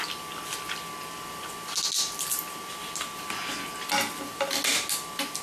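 Crab leg shells being cracked and cut with kitchen scissors: a scatter of short clicks and crunches, with soft handling of shellfish in a glass dish, over a faint steady hum.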